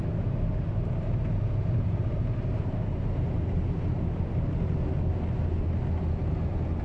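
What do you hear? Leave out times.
Inside the cabin of a Volvo XC40 D3 at motorway speed: a steady low drone of its 2.0-litre four-cylinder turbodiesel mixed with tyre and wind noise. It grows a little louder as the car accelerates from about 135 to 155 km/h.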